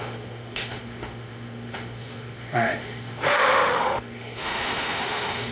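Aerosol whipped cream can spraying in two hissing bursts, a short one and then a longer one of more than a second.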